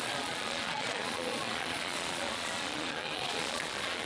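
Steady hiss of marinated beef pieces sizzling on a wire grill over charcoal, with a faint click near the end.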